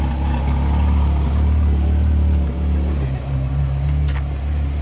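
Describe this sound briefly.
Porsche Carrera GT's straight-piped 5.7-litre V10 running at low speed, a deep, steady exhaust note as the car rolls by.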